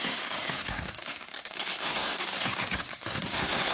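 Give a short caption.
Thunder Blast 56-shot firework barrage cakes firing.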